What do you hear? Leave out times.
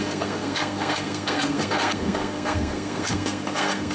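A Stanley knife blade shaving the outer edge of a 40 mm plastic waste pipe: a run of short, faint, irregular scrapes as the edge is chamfered so the pipe will push into a rubber adapter.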